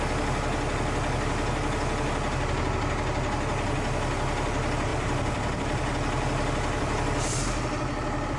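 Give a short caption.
Lorry diesel engine idling steadily while the truck-mounted crane's boom is worked.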